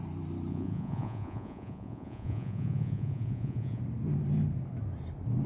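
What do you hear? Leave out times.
Engines of off-road competition cars revving hard as they race past one after another on a dirt course, the pitch rising and falling with throttle and gear changes.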